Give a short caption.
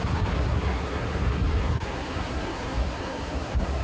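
Surf on the beach with wind blowing on the microphone: a steady rushing noise with a heavy low buffeting, swelling and easing now and then.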